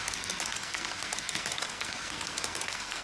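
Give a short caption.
HO scale model trains running over the track and truss bridge.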